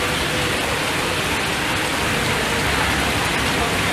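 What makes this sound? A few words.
background noise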